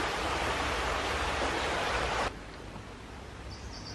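Steady rushing of a small river's flowing water, cut off abruptly about two and a half seconds in. Faint ambience with a few high bird chirps follows near the end.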